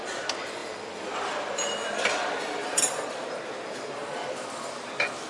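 Restaurant clatter: dishes and cutlery clinking, with a few sharp clinks standing out (the loudest about two and a half seconds in) over a steady murmur of voices.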